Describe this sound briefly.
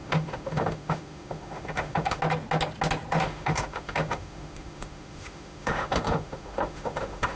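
Screws being driven into a PS4's case.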